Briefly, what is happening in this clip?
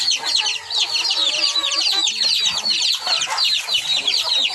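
A backyard flock of roosters and hens clucking as they forage, over a constant high, fast-pulsing chirr.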